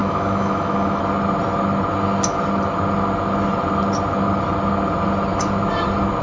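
A steady electrical-sounding hum with a regularly pulsing low tone, and a few faint, light clicks as tiny gold craft stones are handled and pressed onto a hair clip.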